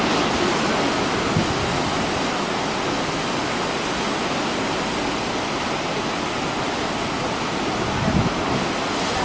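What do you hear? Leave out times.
Atlantic surf washing steadily into a narrow rock crevice.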